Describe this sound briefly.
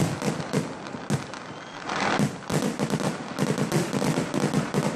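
Fireworks finale barrage: a dense, continuous rattle of bangs and crackling explosions.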